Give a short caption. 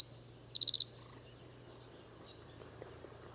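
Reed bunting singing.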